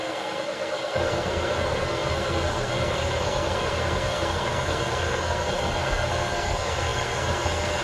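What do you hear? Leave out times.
KitchenAid stand mixer running steadily as its flat beater mixes cookie dough with the dry ingredients.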